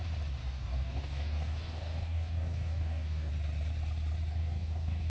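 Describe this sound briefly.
Car engine running at a low, steady rumble close by.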